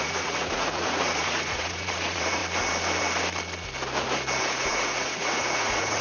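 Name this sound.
grinder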